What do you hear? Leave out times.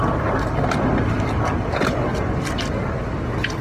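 Pressure washer running steadily.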